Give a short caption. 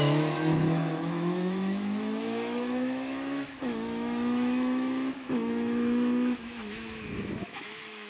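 Ford Escort Mk2 RS1800 rally car driven hard: the engine revs climb and drop again and again through gear changes and lifts for corners as it passes.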